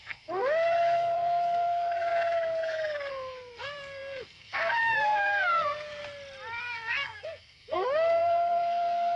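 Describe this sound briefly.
Jackals howling.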